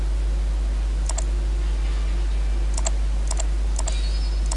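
Computer mouse button clicked five times, each a quick press-and-release double tick, over a steady low hum.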